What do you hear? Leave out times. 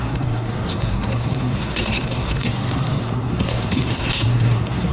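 Hard plastic model-kit parts being handled and shifted on a cutting mat: scattered light clicks and rattles.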